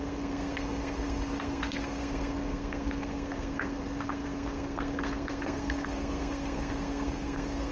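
Hands rolling rice paper around a dumpling filling on a ceramic plate: scattered small clicks and sticky crackles from the wrapper and fingertips against the plate, busiest around the middle, over a steady low hum.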